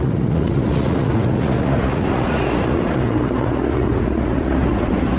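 Steady low rumble of outdoor background noise, with a faint steady high whine above it.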